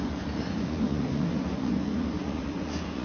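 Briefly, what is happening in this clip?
Pencil scratching on drawing paper in repeated short strokes as owl feathers are shaded, over a steady low background hum.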